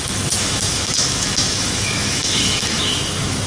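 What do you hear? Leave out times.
Jalebi deep-frying in hot oil in a miniature wok.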